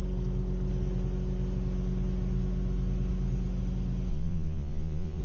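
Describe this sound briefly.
Massey Ferguson 27 combine harvester's engine running at a steady speed, a constant low drone heard from inside the cab.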